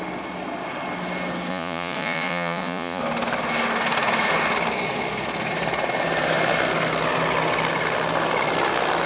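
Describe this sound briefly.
Mi-171Sh transport helicopters flying past.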